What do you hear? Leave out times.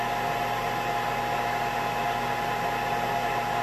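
Countertop air fryer oven running: steady whirring fan noise with a constant humming tone.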